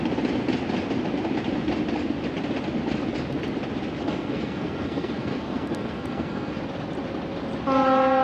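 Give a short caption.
Narrow-gauge diesel locomotive hauling a short train of wagons, its engine and wheels running.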